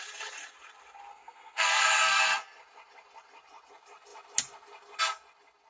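Model diesel locomotive horn: one steady blast of under a second about one and a half seconds in, then a sharp click and a short toot about three seconds later.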